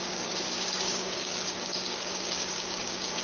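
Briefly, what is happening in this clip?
Steady rain falling, with many small drop impacts pattering close by, over a steady low hum.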